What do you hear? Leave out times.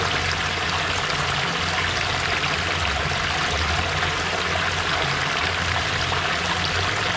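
Small waterfall splashing steadily over rocks into a shallow stream pool, a constant rushing and spattering of water.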